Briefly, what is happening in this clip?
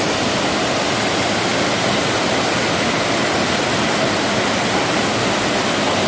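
Waterfall: white water cascading over several rock ledges in a steady, even rush.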